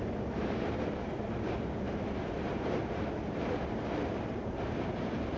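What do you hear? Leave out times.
Steady road noise inside a car cruising on a freeway: an even rumble of tyres with a low engine hum underneath.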